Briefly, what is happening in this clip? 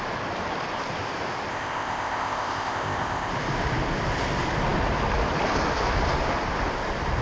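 Lake waves surging and breaking against shoreline rocks and sandbags, with wind on the microphone.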